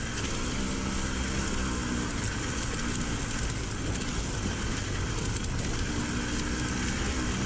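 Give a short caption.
Off-road motorcycle engine running as the bike is ridden along a rough dirt trail, its note rising and falling with the throttle.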